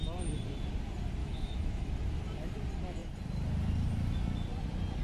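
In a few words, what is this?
dam spillway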